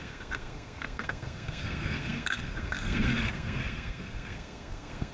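Handling noise in a small plastic fishing boat: a few sharp knocks and clicks, then a longer stretch of scraping and rustling a little past halfway as hands, rod and gear rub against the hull and seat.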